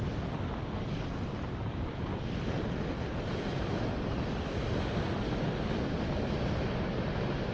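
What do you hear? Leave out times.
Loud, steady wind noise on the microphone of a camera moving along a road, an even rushing strongest in the low end with no breaks.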